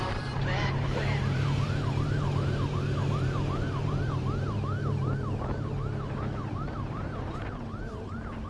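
A siren in a fast yelp pattern, rising and falling about three times a second, over a steady low hum. It fades out near the end.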